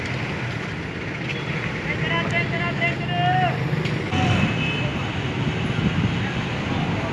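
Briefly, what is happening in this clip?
Busy city street ambience: traffic and vehicle engines mixed with the chatter of a crowd.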